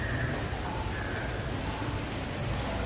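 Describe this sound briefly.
Steady high-pitched insect drone, with a few faint bird calls.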